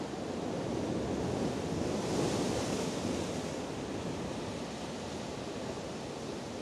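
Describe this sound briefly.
Rough sea waves breaking over and around rocks, a continuous rushing wash of surf.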